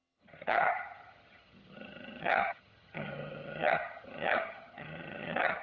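A dog barking five times, sharp and loud, with a lower growl held between the barks.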